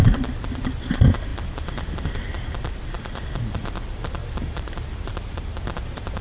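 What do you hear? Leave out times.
Handling noise as the camera is moved about.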